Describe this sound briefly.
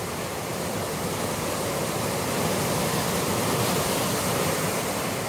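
Sea surf breaking and washing against a rocky shore.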